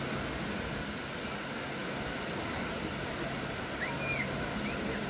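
Steady rush of falling and splashing water, as from a water park's waterfalls, over a steady low hum. A few short high chirps come about four seconds in.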